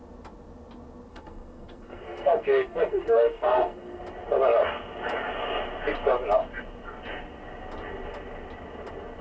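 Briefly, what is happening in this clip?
A man's voice over a two-way radio, narrow and tinny, in four bursts that each start and stop abruptly: a banksman talking the tower crane operator through a lift. A steady low hum runs underneath.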